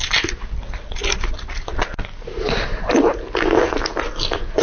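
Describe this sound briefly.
A person biting into and chewing a large soy-marinated prawn, with wet smacking mouth sounds and many crisp little crunches and clicks throughout.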